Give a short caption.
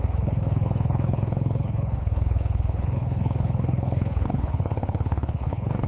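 Honda H'ness CB350 single-cylinder engine and exhaust on the move. The engine note pulls, eases off and steps up and down several times, with brief dips between.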